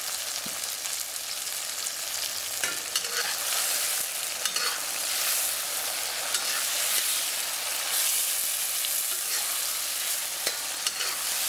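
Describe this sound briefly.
Sausage slices, peppers and tomatoes sizzling in hot oil in a wok, a steady hiss.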